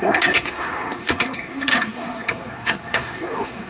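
Scattered sharp clicks and taps of small metal parts and screws being handled and fitted onto a graphics card's circuit board, the loudest within the first half second and again about two seconds in.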